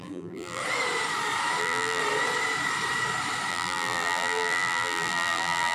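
Electric car polisher with a wool pad running on painted bodywork, a steady motor whine that comes in loudly about half a second in and rises slightly in pitch near the end. The wool pad is cutting with Menzerna 400 compound to take out light scratches: the compounding stage of paint correction.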